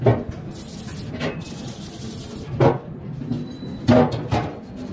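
Irregular knocks and clunks, about five strikes spaced a second or so apart, the loudest near two and a half and three and a half seconds in.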